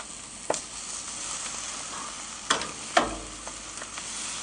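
Filet steaks sizzling on a hot gas-grill grate, with three sharp clacks of metal tongs on the grate and warming rack as the steaks are lifted up to rest.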